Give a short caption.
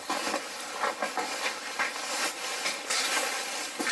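Footsteps of a person walking, an irregular series of crunching and knocking steps, first over snow and then on the hard floor inside a brick barrack.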